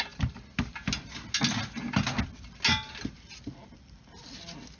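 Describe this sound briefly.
Metal clinks and knocks of a socket and long ratchet being fitted onto steel caliper bracket bolts.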